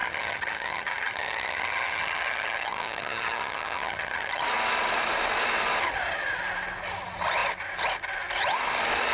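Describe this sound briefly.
Himoto 1/8 scale brushless RC car heard from on board.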